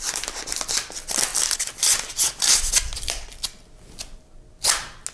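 Chef's knife slicing through the paper of an envelope, slitting it open: a run of scratchy paper-cutting noise for about three and a half seconds, then a few separate ticks and a sharper snap about four and a half seconds in.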